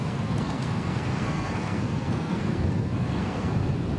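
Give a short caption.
Military armoured vehicles driving: steady engine and road rumble.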